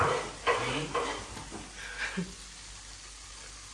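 Food sizzling in a frying pan while it is stirred. A spoon scrapes against the pan in several short strokes in the first second and a half, and once more a little past two seconds.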